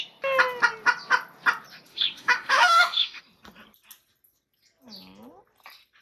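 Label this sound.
chicken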